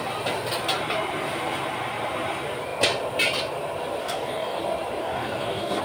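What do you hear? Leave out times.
Fried rice being cooked in a wok over a gas burner: a steady roar, with sharp irregular clanks of a metal spatula striking the wok, several of them in quick pairs.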